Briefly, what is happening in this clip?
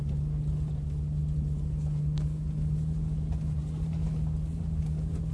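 Jeep engine running as it crawls over rough off-road ground, heard from inside the cabin.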